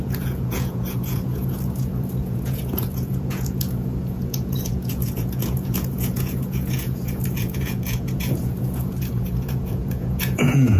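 Fillet knife cutting along a perch's back beside the dorsal fin, a faint, irregular crackle of small ticks as the blade works through skin and fin rays, over a steady low hum. A brief louder sound comes near the end.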